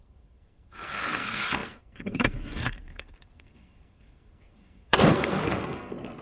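An old wooden pulley block with a forged iron strap is set down hard on a wooden tabletop about five seconds in: a sudden clunk with a rattle that trails off over about a second. Before it, a burst of rustling and a few clattering knocks as it is handled.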